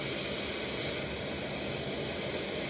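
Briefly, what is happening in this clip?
Ridgid shop vacuum running steadily, its hard plastic nozzle drawn along a heat pump's condenser coil fins, sucking matted dirt and debris off the coil.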